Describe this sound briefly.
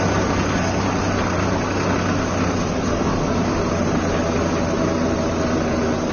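Sonalika Sikandar tractor's diesel engine running steadily under way, heard close up from the driver's seat.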